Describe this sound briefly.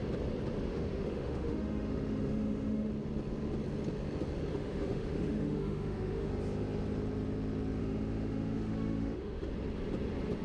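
Vespa PX150's two-stroke single-cylinder engine, fitted with a SIP Road 2.0 exhaust and a Polini air filter, running under way.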